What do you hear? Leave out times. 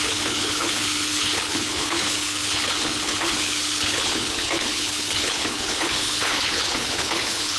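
Automatic HDMI connector assembly machine running.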